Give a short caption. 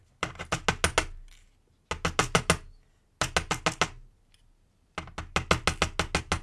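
Small metal clicks and taps as steel tweezers work brass lock pins out of a pin-tumbler cylinder housing and set them down on a plastic pinning tray.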